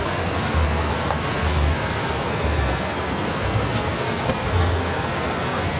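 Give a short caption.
Steady, even rush of water noise: rain on the tent and a fast-flowing river.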